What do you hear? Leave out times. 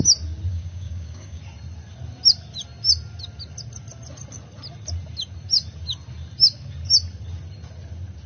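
Caged male copper-throated sunbird (kolibri ninja) singing.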